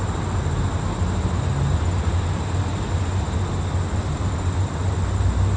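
Steady background noise with no distinct event: a low rumble and an even hiss, with a faint steady high whine above them.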